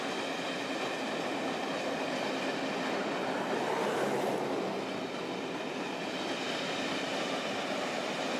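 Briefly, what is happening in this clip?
Passenger train hauled by Class 57 diesel locomotives running past: coach wheels rolling over the rails with a steady rumble.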